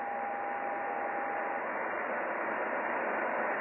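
Shortwave SSB receiver hiss from an HF transceiver tuned to the 21 MHz amateur band, in a pause between transmissions. A steady heterodyne whistle from an off-frequency carrier sits on the noise and stops about two seconds in.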